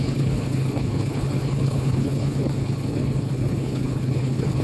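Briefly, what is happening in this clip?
Honda Rancher 420 ATV's single-cylinder engine running at a steady trail-riding pace, heard from the rider's seat as an even low hum with no change in throttle.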